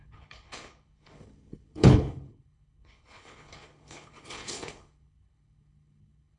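Hands handling a small plastic plant pot and potting mix: a few light clicks, a sharp knock about two seconds in, the loudest sound, then rustling and scraping for a couple of seconds before it goes quiet.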